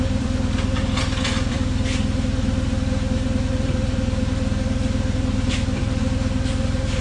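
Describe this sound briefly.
Forklift engine running steadily.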